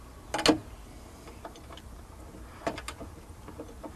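A metal rod being handled at the back of a vehicle, with light clicks and knocks. There is one short, louder sound about half a second in, then two sharp clicks a moment apart near the three-second mark.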